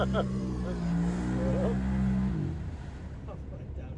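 An off-road vehicle's engine held at steady revs, then dropping back about two and a half seconds in. A man laughs at the start.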